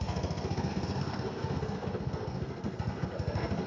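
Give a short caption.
Small engine of a children's ride-on amusement car running, a fast, even putter.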